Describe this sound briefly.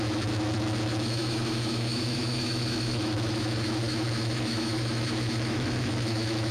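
A camera drone's electric motors and propellers running steadily close to the microphone: a loud, even hum with a faint high whine over it.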